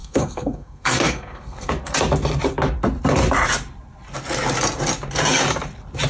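Small steel caliper parts clinking and scraping on a metal workbench as they are picked up and handled. There are a few sharp clinks in the first few seconds, then a longer rustling scrape around the middle.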